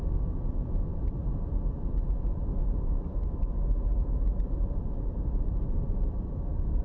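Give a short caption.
Steady low rumble of a car's engine and tyres on the road while driving, heard from inside the cabin.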